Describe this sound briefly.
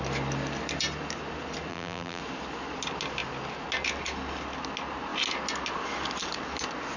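Small metallic clicks and clinks of a hand tool and bolt as a piston oil-spray nozzle is being unbolted from an engine block.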